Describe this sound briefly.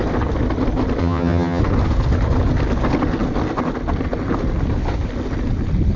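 Wind buffeting the microphone of a camera on a mountain bike in motion, over a low rumble, with many small rattles and crunches from the bike rolling over a rough trail.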